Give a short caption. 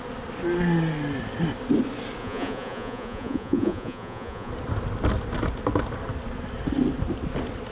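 A honey bee colony buzzing steadily as its chimney nest is opened. A few louder buzzes sweep up or down in pitch, with occasional knocks.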